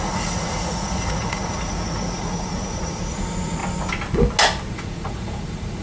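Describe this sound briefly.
Gas burner hissing under a pan of milk heating to the boil.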